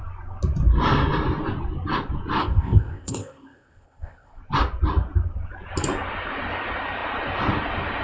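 A few sharp, separate computer mouse and keyboard clicks, with soft breathing between them. A steady faint hiss sets in past the middle.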